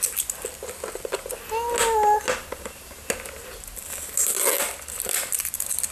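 Adhesive tape being peeled and torn off a plastic toy case: scattered crackling clicks, with a louder rip about four and a half seconds in.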